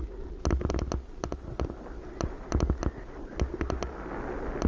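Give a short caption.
Bicycle rattling over a rough, rutted dirt track: dense, irregular clicks and knocks from the bike jolting over bumps, over a steady low rumble from the tyres on the ground.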